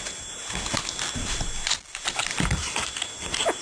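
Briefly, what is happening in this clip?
Cardboard box being handled and opened by hand: an irregular run of scrapes, taps and rustles as the flap is pried up.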